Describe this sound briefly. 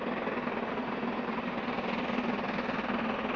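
Steam locomotive working hard at the head of a passenger train, approaching, its sound growing steadily louder as it nears.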